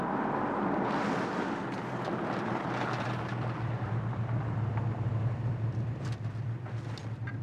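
A car drives up and pulls to a stop, its engine then idling with a steady low hum. A few light knocks come near the end.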